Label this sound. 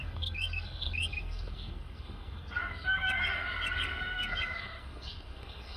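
rooster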